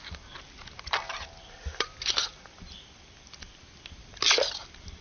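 A metal ladle stirring and lifting crabs in thick masala gravy in a large iron pan: scattered clicks and several short scrapes of metal against the pan and the crab shells.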